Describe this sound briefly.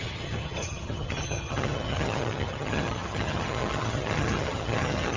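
Hero Xtreme's 150 cc single-cylinder engine running, freshly rebuilt with a new piston, rocker and valves, and sounding right without a knock.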